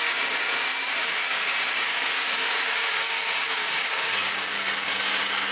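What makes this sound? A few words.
circular saw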